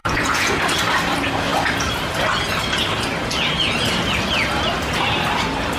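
Water splashing and dripping in a plastic basin as raw pork is rubbed and washed by hand, in short irregular splashes.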